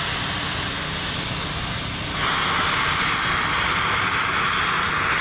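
1912 steam locomotive No. 2141 venting steam low at its front end: a steady hiss that grows clearly louder about two and a half seconds in.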